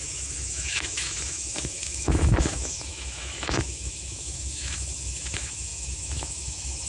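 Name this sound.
handling noise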